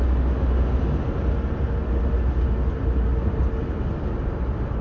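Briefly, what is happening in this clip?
Car driving at highway speed, heard from inside the cabin.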